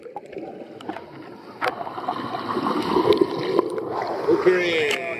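Muffled underwater sound of a person plunging into a swimming pool, heard through a submerged camera: bubbling and gurgling water with scattered sharp clicks.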